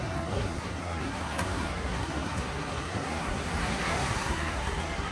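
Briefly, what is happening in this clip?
Street traffic: vehicles running past on a city road in a steady wash of traffic noise.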